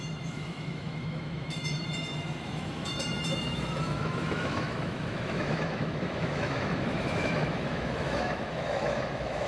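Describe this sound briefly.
DART Kinki Sharyo light rail train running into the station and past close by, its wheels rumbling on the rails and getting louder as it nears.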